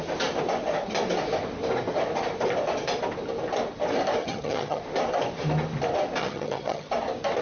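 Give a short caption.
Wooden chess pieces set down on a board and chess clock buttons pressed in quick succession during a blitz game.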